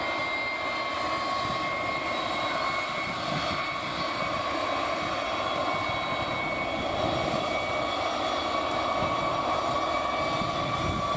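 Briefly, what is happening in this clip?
McDonnell Douglas KDC-10 tanker's three turbofan engines running as the jet taxis.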